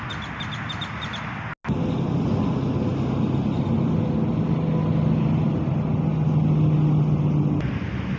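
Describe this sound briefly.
Steady freeway traffic noise.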